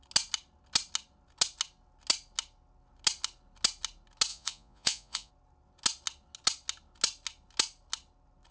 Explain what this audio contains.
Sound effects > Objects / House appliances
MECHClik-Blue Snowball Microphone, CU Cap Gun or Generic Nicholas Judy TDC
Cap gun clicks. Also useful for a generic 'click' sound.
click, foley, Blue-brand, generic, Blue-Snowball, gun, cap